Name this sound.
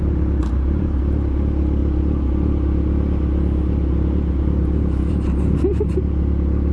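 motorcycle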